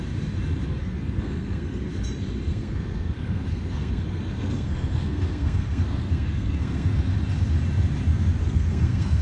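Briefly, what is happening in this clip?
Freight cars of a long mixed freight train rolling past.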